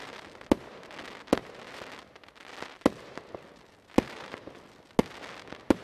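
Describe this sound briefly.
Broekhoff 'Crown Executive' consumer fireworks battery firing.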